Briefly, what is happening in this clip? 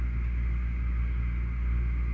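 Steady low hum with a few faint, short clicks and rustles as a yarn needle is worked through crocheted stitches by hand.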